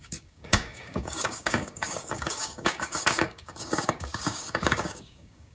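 Plastic engine oil filler cap being twisted off by hand: a run of faint scratches and small clicks from the cap turning in its threads, with a sharper click about a second in.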